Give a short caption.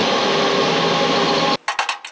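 Handheld pneumatic tool cutting spot welds out of a rusted steel quarter panel, drilling and grinding through the welds to separate the old panel. It starts as a steady high whine.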